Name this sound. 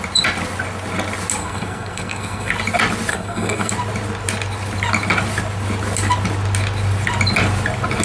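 wooden gears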